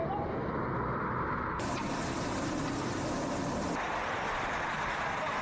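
Water gushing and spraying through breach holes into a flooding ship damage-control training compartment: a steady, loud rushing noise, with the crew's voices faintly heard over it.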